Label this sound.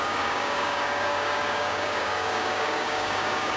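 race car engine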